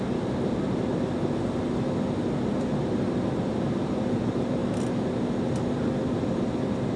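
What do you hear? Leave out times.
Cabin noise of a jet airliner in flight: a steady rush of engine and airflow noise with a constant low hum underneath.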